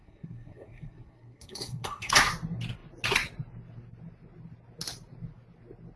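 Computer keyboard keystrokes: a quick cluster of several clicks about one and a half to three seconds in and a single one a few seconds later, over a faint steady low hum.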